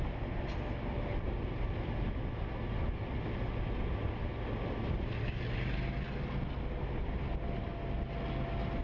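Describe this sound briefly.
NZR Da class diesel-electric locomotive's EMD 567 two-stroke diesel engine running steadily under power.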